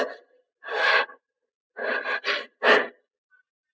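A person's wordless gasps: four short vocal sounds of about half a second each, the last about two and a half seconds in.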